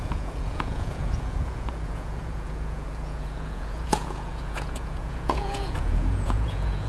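Tennis ball bounced on a hard court a few times, about one every half second. About four seconds in comes the sharp crack of a serve, followed by racket hits and ball bounces of the rally, the loudest hit near the end. Steady wind rumble on the microphone.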